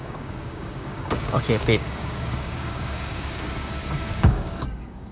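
Power sunroof motor of a Honda Accord e:HEV running for about five seconds, heard from inside the cabin, then stopping with a single thump near the end.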